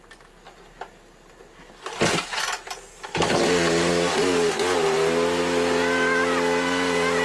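Two-stroke chainsaw being pull-started: a short burst of starter-cord pulls about two seconds in, then the engine catches about a second later and runs steadily and loud, dipping briefly in speed twice.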